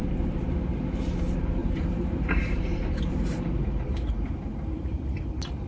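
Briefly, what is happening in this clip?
Steady low hum of a car's interior with the engine and air conditioning running, with a few faint clicks and mouth sounds as a drink is sipped from a paper cup.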